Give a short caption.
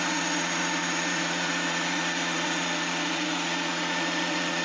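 Bosch Colt trim router spinning a 1/32-inch single-flute bit as the CNC cuts foam board, a steady high-speed motor whine over the constant hum of the vacuum that holds the board down on the table.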